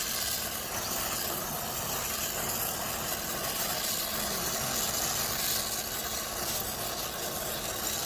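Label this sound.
machine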